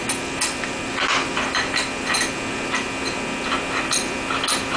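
Adjustable wrench on the metal male air adapter of a pneumatic upholstery staple gun as the fitting is tightened into the gun: a string of irregular light metallic clicks and taps, the loudest a little over a second in, over a faint steady hum.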